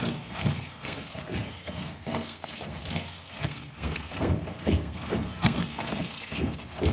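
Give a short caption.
Kitchen tap running into a plastic colander while hands rub and squeeze chopped turnip greens, onion and coriander to wash out sand: a steady stream with irregular splashing and squelching.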